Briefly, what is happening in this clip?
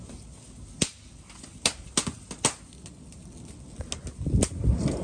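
A small fire of dry stalks and newspaper crackling as it catches, with sharp scattered pops.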